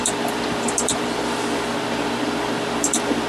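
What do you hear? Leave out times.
Computer mouse clicking.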